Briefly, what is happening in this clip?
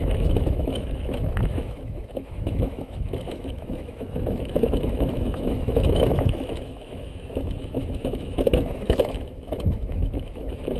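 Mountain bike descending a rocky trail, heard from a chest-mounted camera: tyres rumbling and clattering over stone and gravel, with rattles and knocks from the bike and wind buffeting the microphone.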